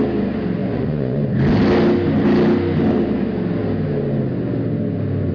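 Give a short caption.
2000 Ford F-150 engine running through a Flowmaster Super 40 dual exhaust: it idles steadily.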